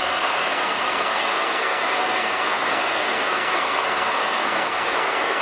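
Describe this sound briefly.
Cessna 210D's six-cylinder Continental engine and propeller droning steadily in flight, heard inside the cabin.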